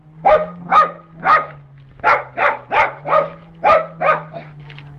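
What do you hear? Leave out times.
A dog barking repeatedly.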